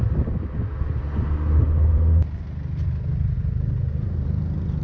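Songthaew pickup-truck taxi's engine running, heard from the rear passenger bench as a steady low rumble. About two and a half seconds in it drops suddenly to a lower, steadier hum.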